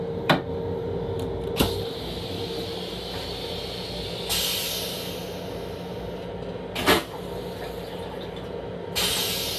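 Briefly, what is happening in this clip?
An M7 commuter railcar's toilet being used and flushed: sharp clicks and knocks from the lid and flush control.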